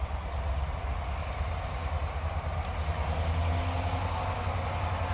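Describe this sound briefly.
Two EMD two-stroke diesel locomotives, a GP50 and a GP38-2, running light with no cars as they approach, giving a steady low engine rumble.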